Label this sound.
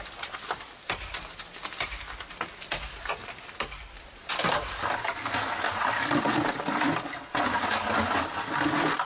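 wood cracking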